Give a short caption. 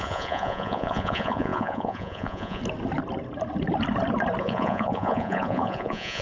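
Scuba diver breathing through a regulator underwater.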